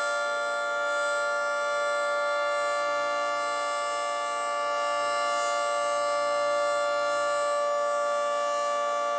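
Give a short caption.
Federal Signal 2T22 dual-tone outdoor warning siren sounding a steady alert signal for a tornado drill test. Its chord holds one pitch without winding up or down, at a loud and almost constant level.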